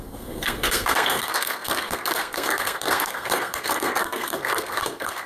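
A small audience applauding. The clapping starts about half a second in, builds quickly, then thins out to a few separate claps near the end.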